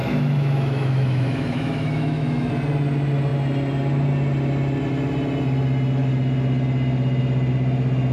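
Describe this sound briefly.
Classic muscle car's engine running steadily on a chassis dynamometer as a dyno run winds down. It makes an even drone, while a faint high whine from the spinning drivetrain and rollers slowly falls in pitch.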